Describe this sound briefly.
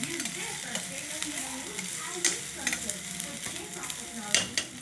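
Sliced onions and ginger sizzling in oil in a stainless steel pan while a utensil stirs them, scraping and clicking against the pan at the sautéing stage.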